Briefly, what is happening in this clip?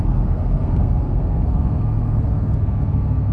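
Supercharged V8 of a Ford SVT F-150 Lightning pickup heard from inside the cab while driving.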